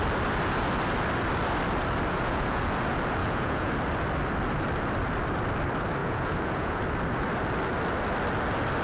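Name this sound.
model aircraft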